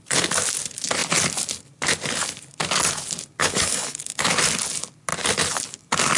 Footsteps Walking On Gravel Stones Very Slow Pace
Asphalt, Beach, Boots, Clothing, Concrete, Fabric, Fast, Footsteps, Gravel, Loose, Man, Outdoors, Path, Pavement, Road, Rock, Running, Sand, Shoes, slow-pace, slow-speed, Sneakers, Snow, Staggering, Stone, Stones, Trainers, Trousers, Walking, Woman